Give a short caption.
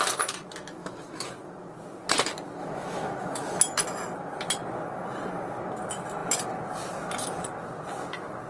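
Small metal reel parts, such as screws, washers and bearings, clinking against shallow stainless parts trays and against each other as they are handled. The light clicks come one at a time.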